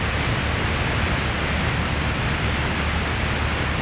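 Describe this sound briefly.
Steady rush of airflow with the low drone of a Van's RV-10's piston engine and propeller beneath it, unchanging in cruise flight.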